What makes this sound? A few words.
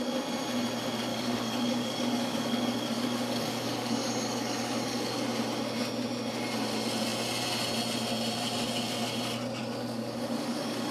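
bandsaw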